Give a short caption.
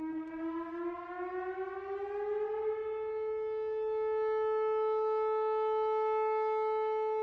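Whelen Vortex R4 rotating outdoor warning siren sounding a steady alert.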